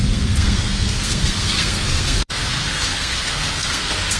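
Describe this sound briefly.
Summer thunderstorm at night: steady heavy rain with scattered drips, and rolling thunder.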